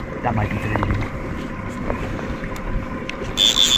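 Low wind and water noise, then about three and a half seconds in a fly reel's drag starts a steady high-pitched whir as the hooked trout pulls line off the reel.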